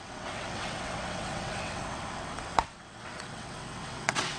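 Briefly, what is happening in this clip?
Sharp knocks and clicks as the stainless steel doors of a commercial refrigerated prep table are handled, over a steady background hum.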